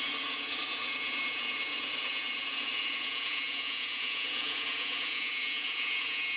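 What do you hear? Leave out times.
Skil benchtop bandsaw running, its motor humming steadily.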